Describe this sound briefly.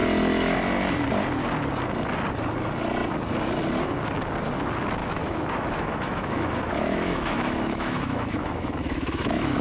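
Yamaha WR450F single-cylinder four-stroke dirt bike engine being ridden hard on a trail. Its pitch rises and falls over and over as the throttle is opened and shut.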